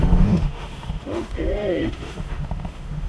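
Dogs whining: a few short calls that rise and fall in pitch, over a steady low rumble.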